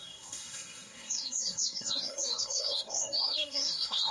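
Birds chirping in the trees: quiet at first, then many short, quick high chirps from about one and a half seconds in, with a lower, longer call partway through.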